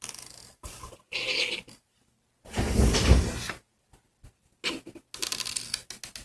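Handling noise from a small plastic drone camera module being turned over and set on a hard tabletop: short scrapes and rustles, one louder bump a little after the middle, then a run of quick light clicks and scratches near the end.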